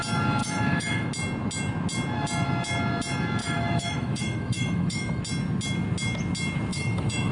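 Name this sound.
crossing bell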